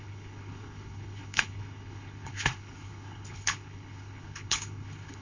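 Light clicks of plastic model-kit parts and sprue being handled and set down, four sharp ones about a second apart, over a low steady hum.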